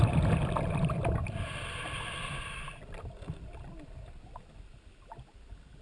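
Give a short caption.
Scuba diver breathing through a regulator underwater.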